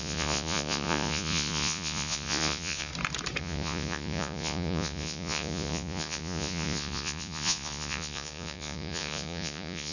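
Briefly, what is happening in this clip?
Two giant stag beetles grappling on bark: a dense, continuous scratching and clicking of their claws and mandibles scrabbling on the wood, heard close up over a steady low hum.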